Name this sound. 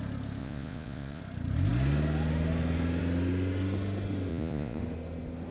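vehicle engine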